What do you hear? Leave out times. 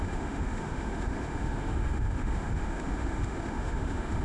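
Prego air fryer running, its fan humming steadily while the clockwork timer ticks evenly and quickly as it counts down.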